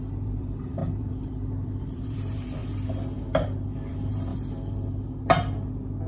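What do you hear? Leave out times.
A spoon stirring oats into melted butter and golden syrup in a saucepan, scraping, with occasional sharp knocks against the pan.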